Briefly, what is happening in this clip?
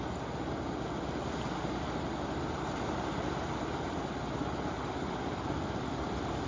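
Engine of a wooden fishing boat running steadily under way, mixed with waves washing.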